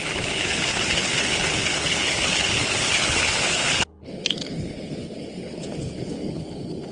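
Pork slices sizzling in a small frying pan, a steady, building hiss that cuts off suddenly about four seconds in. After that only a quieter background with a few faint clicks.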